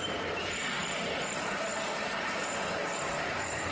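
A dense, steady, noisy sound texture from a live contemporary piece for bass clarinet and accordion, with a faint high chirp recurring about twice a second.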